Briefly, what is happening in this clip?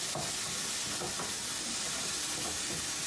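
Chopped tomatoes and onions sizzling in oil in a nonstick frying pan as they cook down into a curry base.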